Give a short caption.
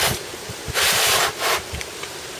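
Heavy steel hydraulic crimping head being turned and shifted on a tabletop.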